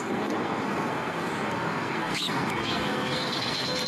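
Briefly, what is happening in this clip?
Small songbirds chirping and singing in a run of short repeated chirps and higher held whistled notes, over a steady background hiss.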